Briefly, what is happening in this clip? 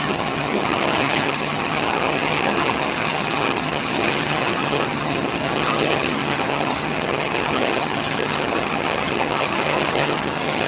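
Steady wash of small waves on a sandy shore, mixed with wind on the microphone.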